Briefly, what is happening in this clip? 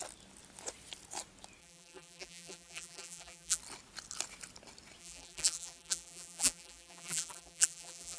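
A person chewing and crunching food close to the microphone: irregular crisp crunches and wet mouth clicks, eating fresh young leaves with fish laab.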